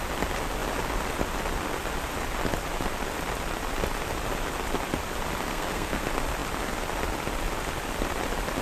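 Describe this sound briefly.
Heavy rain falling steadily on fields, vegetation and a muddy lane: a dense, even hiss of rain that holds at one level throughout.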